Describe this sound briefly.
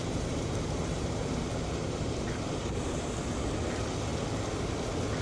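Water pouring over a low concrete spillway weir, a loud steady rush of whitewater.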